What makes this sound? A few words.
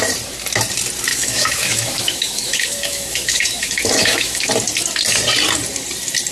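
spatula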